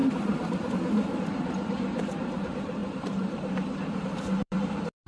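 City street traffic: a steady hum of engines and tyres from passing and idling vehicles. The sound cuts out to silence twice, briefly, near the end.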